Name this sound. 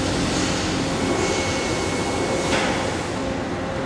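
metal knocks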